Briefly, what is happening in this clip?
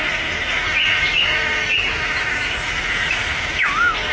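Steady buzzing insect chorus with bird calls over it.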